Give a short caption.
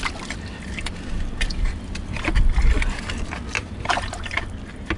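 A shovel working in a flooded, muddy pit: water sloshing and splashing around the blade, with scattered sharp scrapes and clicks as it meets soil and debris.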